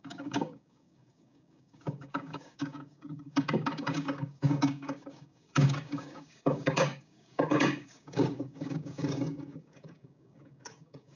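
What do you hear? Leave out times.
Small metal hardware (ball bearings, washers, nuts and wing-nut bolts) clinking and tapping as it is handled and fitted to a plywood blade-guide bracket, in scattered short clicks and knocks.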